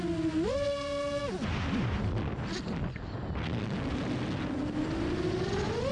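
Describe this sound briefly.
FPV quadcopter's brushless motors (Hyperlite 2206.5 1922KV) driving 6-inch props, heard from the onboard camera.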